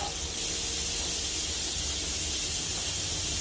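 Pneumatic random-orbital sander running with a steady hiss of exhaust air while scuffing the brass coating off a stove door frame.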